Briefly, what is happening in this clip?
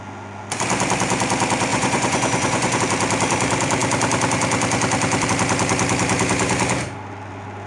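Teletype ASR-33 paper tape reader stepping punched tape through in bursts of rapid, even mechanical clatter.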